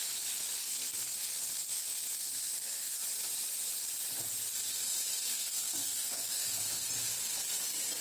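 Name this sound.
frying food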